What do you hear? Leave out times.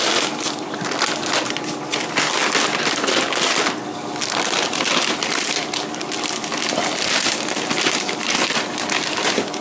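Thin clear plastic bags around aquarium plants crinkling and rustling in irregular bursts as they are handled and unwrapped.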